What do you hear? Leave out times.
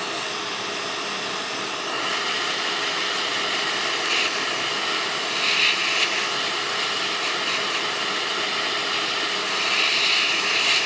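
Hot air rework station blowing hot air at high flow (420 °C, 80% air) onto a phone motherboard to desolder the metal shield over the CPU and memory: a steady airy hiss with a faint whine underneath.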